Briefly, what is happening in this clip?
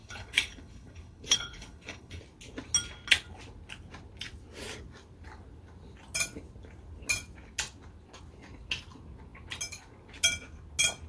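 Metal chopsticks clicking together and tapping ceramic bowls and plates: dozens of short, sharp clinks, many with a brief ring, mixed with chewing.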